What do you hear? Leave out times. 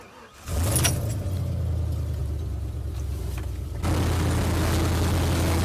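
1990s Ford F-150 pickup being boarded: the door opening, keys jangling and clicks and rustling in the cab.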